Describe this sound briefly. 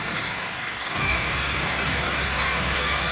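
Diesel engine of an Escorts Hydra 14 mobile crane running at idle while it holds a suspended load.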